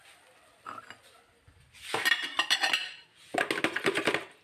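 Kitchenware clattering: dishes and utensils knocking and clinking together in two busy bursts, about two seconds in and again about three and a half seconds in.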